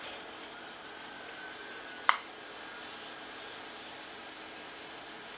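A ladle clinks once, sharply, against a stainless pot or ceramic bowl while stew is being ladled out, about two seconds in, over a steady machine hum.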